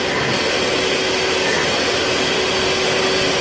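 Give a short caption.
Electric mixer beating margarine, sugar and eggs together.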